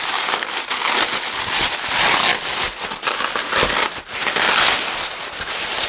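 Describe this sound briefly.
Parcel wrapping crinkling and tearing as it is unwrapped by hand, in long rustling stretches with a couple of short pauses.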